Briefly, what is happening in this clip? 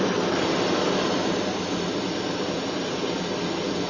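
Oxy-fuel gas torch flame burning with a steady, rushing hiss.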